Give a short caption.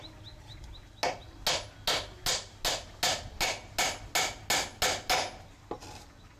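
Hammer striking a chisel held against a block of wood, cutting into it by hand: two blows.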